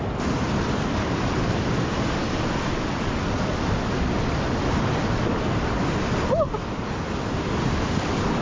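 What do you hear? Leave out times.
Steady rush of class III whitewater rapids churning around an inflatable packraft.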